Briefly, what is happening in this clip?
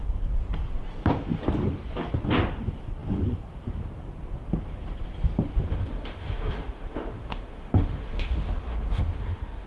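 Wooden rolling pin rolling out dough on a wooden board, with scattered sharp knocks of the pin against the board.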